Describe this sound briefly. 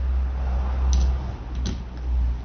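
Scattered light metal clicks as the screws and small parts of a Keihin 26/30 DC carburettor are handled and set against its body, over a steady low hum.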